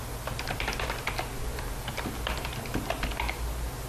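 Computer keyboard typing in two quick bursts of keystrokes, the first about half a second in and the second from a little after two seconds: a short terminal command (sudo su), then a password.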